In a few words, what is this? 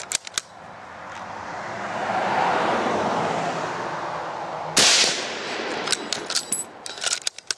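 rifle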